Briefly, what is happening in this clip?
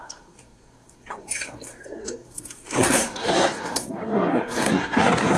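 Handling and movement noise in a recorded interview room: scattered clicks and knocks.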